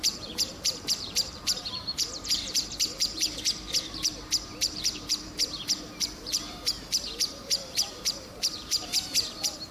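Eurasian blackbird giving a rapid, regular series of sharp, high, clicking calls, about three to four a second: the blackbird's alarm call, which the recordist takes to be set off by her own presence.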